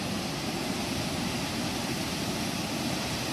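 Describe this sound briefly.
Steady rushing of fast, muddy floodwater pouring through the openings of a low concrete bridge and churning downstream.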